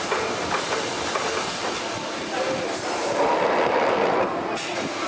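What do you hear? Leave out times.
GSA-200-2800 wire mesh welding machine running, spot-welding wire into mesh: a dense rapid clatter over a steady hiss.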